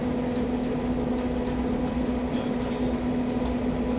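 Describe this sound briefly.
A steady machine hum with a strong low tone and a wash of noise, unchanging throughout.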